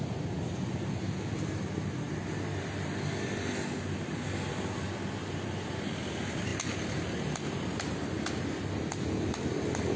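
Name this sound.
paving stones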